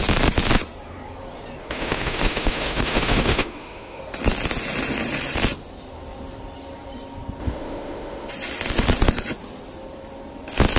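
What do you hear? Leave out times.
Stick (arc) welding: the electrode arc crackling and sizzling.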